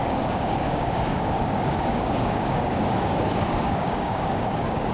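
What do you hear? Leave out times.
Steady rush of class IV whitewater rapids on a mountain creek.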